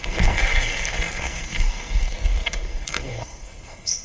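A cast with a spinning rod and live bait: a sharp click about half a second in, then a short hiss, and another click around three seconds in. A bird gives a short falling chirp near the end.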